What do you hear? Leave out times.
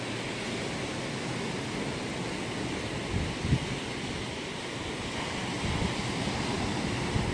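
Sea surf breaking and washing up onto the beach, a steady rushing wash, with wind buffeting the microphone now and then.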